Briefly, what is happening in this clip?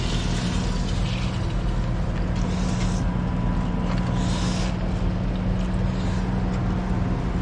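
High-pressure drain jetter running steadily, its pump motor holding a low hum.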